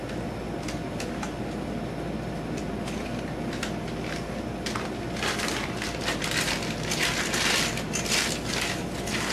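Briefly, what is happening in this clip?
Plastic bag crinkling and rustling as it is worked open and pulled off a long metal pump.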